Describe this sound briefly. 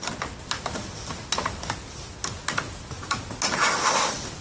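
Light, irregular clicks and taps of a crochet hook and rubber bands against the pegs of a clear plastic loom as the bands are hooked over.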